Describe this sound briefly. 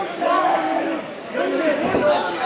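Fight crowd shouting and cheering, many voices yelling over one another.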